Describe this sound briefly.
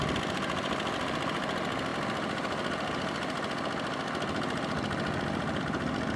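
Single-cylinder diesel engines of two-wheel power tillers, a Kubota ZT155 among them, running steadily under load as the tillers pull cultivators through a flooded rice paddy.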